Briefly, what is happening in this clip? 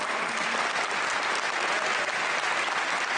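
Audience applauding steadily, dense clapping without a break.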